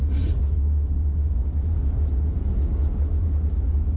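Steady low rumble of a car's road and engine noise heard inside the cabin while driving, with a brief soft rustle about half a second in.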